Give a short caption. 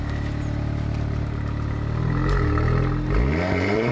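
Tuned Volkswagen Golf 7 R's turbocharged 2.0-litre four-cylinder pulling hard through the gears: the exhaust note climbs, drops sharply at each shift and climbs again, several times over.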